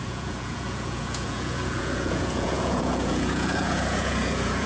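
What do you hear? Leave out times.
A motor vehicle passing by.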